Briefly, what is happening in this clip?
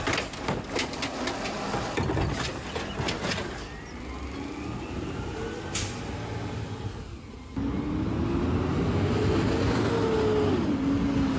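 Garbage truck working a recycling pickup.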